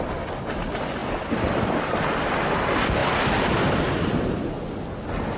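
Wind buffeting the microphone as an even rush with low rumbling. A gust swells to a peak with a brief low thump a little past halfway, then eases off.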